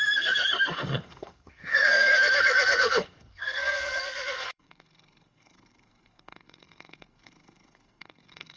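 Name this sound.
horse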